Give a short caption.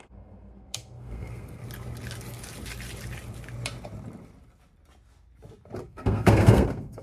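Ceramic tumbling media rattling and clattering together with small cut metal pieces in a rotary tumbler's rubber jar and in a tray: several separate rushing, gravelly bursts with quieter gaps between, the sound of the pieces having their edges softened and being sifted out.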